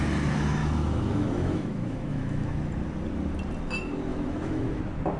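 Rum being poured from a bottle into a glass, the liquid running for about two seconds. About three and a half seconds in comes a sharp glass clink that rings briefly, with a couple of lighter knocks near the end.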